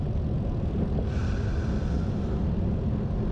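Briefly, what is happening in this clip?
City street traffic heard from a moving bicycle, under a steady low rumble of wind on the microphone.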